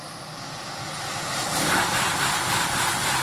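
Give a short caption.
Shinkansen bullet train passing at high speed at a tunnel portal.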